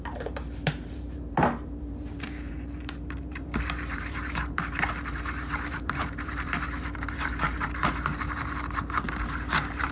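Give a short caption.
A spoon scraping and clicking against a glass jar while scooping horseradish, with several sharp clicks.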